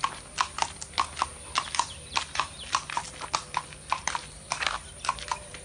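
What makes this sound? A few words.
horse hooves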